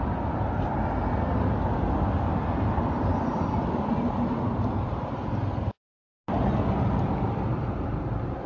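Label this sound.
vehicle engine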